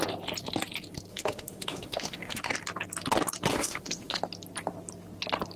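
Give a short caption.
A Shiba Inu chewing and crunching a chicken foot.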